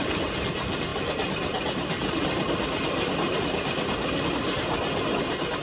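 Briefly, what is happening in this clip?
Rail bike's steel wheels rolling along old railway track: a steady rolling noise.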